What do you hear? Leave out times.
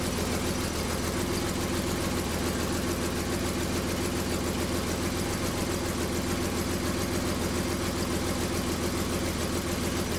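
Twin-turbocharged Jaguar V12 engine idling steadily under Megasquirt engine management, its ignition timing newly corrected.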